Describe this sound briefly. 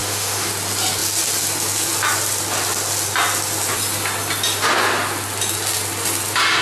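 Salmon fillets sizzling on a hot steel teppanyaki griddle, a steady hiss over a low hum. Later on come a few sharp clinks of a metal spoon against small stainless steel sauce cups on the plate.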